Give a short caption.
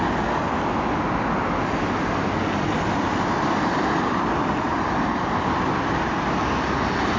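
Steady road traffic noise: cars driving past on a wide multi-lane city road, an even rumble and tyre hiss with no single event standing out.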